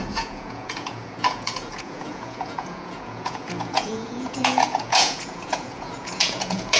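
Irregular sharp clicks and taps of a hard clear plastic wristwatch display case being handled and opened, the lid knocking against its base; the loudest click comes about two-thirds of the way through.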